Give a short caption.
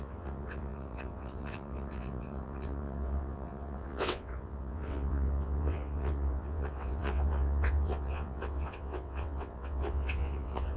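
Close-up crunching and chewing of raw cucumber and carrot sticks with shrimp, steady mouth sounds broken by small sharp crunches and a few louder bites.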